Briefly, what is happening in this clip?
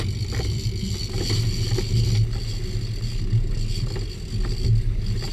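Sport-fishing boat's engine running steadily under way.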